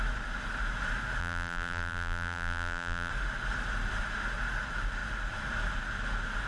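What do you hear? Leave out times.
Wind rushing over a helmet-mounted GoPro at steady road speed, with the Honda CBR1000F's inline-four engine running underneath. The sound is loud and even throughout, with no gear changes or revs standing out.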